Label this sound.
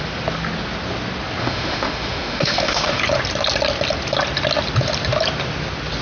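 pouring liquid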